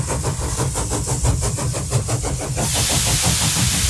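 Steam engine running with a rapid, even beat of about six strokes a second, giving way about three seconds in to a steady hiss of steam.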